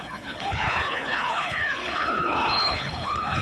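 Several people shouting and calling over one another around a football pitch, the voices growing louder about half a second in.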